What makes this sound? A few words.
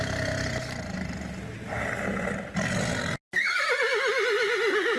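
tiger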